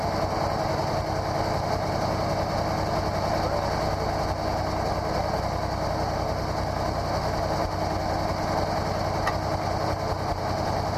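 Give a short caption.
Off-road vehicle's engine idling steadily, with an unchanging low pitch.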